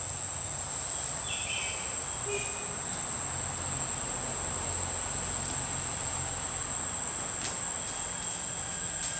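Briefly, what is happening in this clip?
Forest insects, cicadas or crickets, keeping up one steady high-pitched drone.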